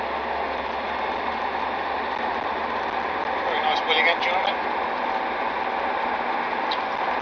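Land Rover Defender 90 TD5's five-cylinder turbodiesel engine and road noise inside the cab while driving, a steady, even drone. The engine is running without misfiring or hesitancy.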